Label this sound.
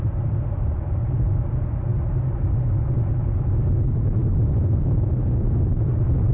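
rumble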